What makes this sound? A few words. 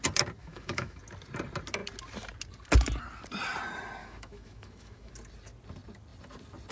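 ratchet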